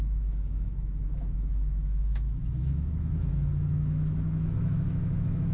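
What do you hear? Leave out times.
The V8 engine of a 1968 Chevrolet Camaro SS running, heard from inside the cabin as the car pulls away and picks up speed.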